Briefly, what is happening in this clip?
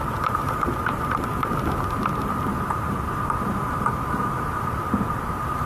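Maltese puppy gnawing on a plastic playpen panel foot.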